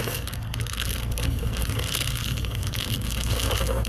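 Plastic zip-top bags of glass beads crinkling and rustling as a hand rummages through them in a cardboard box, with many small crackles throughout.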